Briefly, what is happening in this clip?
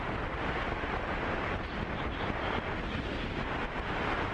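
Wind rushing over the onboard camera of a slope-soaring radio-controlled glider in flight.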